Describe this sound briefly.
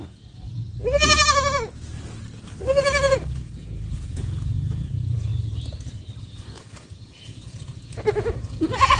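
Baby goat bleating over and over.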